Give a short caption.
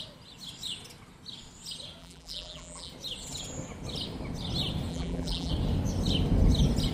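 Distant thunder.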